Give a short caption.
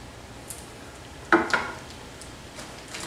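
Irregular clicks, knocks and rustles of electrical cords and small hardware being handled and hung.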